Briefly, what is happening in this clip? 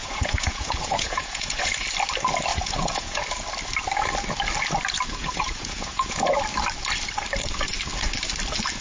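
Water heard through an action camera's microphone held underwater while snorkelling.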